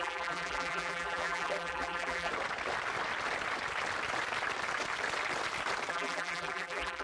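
Studio audience applauding steadily, dying away quickly near the end.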